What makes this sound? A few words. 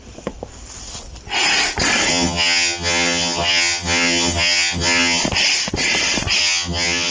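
air pump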